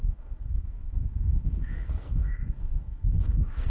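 Wind buffeting the microphone in gusts, with two short, distant calls about two seconds in.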